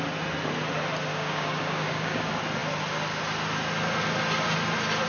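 Turbocharged Nissan SR20 four-cylinder engine with a large aftermarket turbo idling steadily.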